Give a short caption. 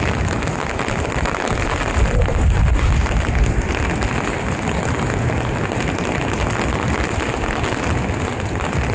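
Steady rain pattering.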